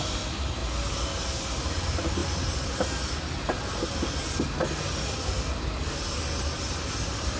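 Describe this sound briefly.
A screwdriver clicking and tapping against the screws and plastic mud flap in a car's wheel arch: a handful of scattered sharp clicks.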